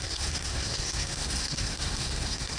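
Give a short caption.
Bacon sizzling and frying in a small titanium frying pan over a wood fire in a titanium gasifier stove, with the burning wood crackling in sharp little pops.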